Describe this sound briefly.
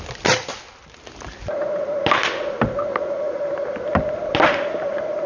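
PCP air rifle firing at targets.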